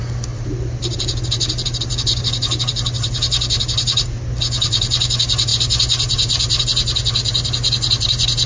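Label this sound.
marker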